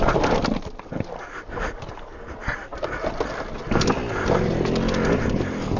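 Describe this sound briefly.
Alta Redshift MXR electric dirt bike ridden over rough, rocky trail: repeated knocks and clatter of tyres and suspension over rocks.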